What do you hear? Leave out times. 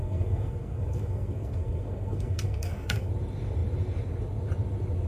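A short loud slurp of noodles being sucked in.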